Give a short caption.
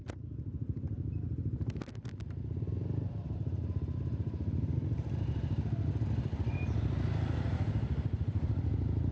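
A motorcycle engine idling steadily close to the microphone.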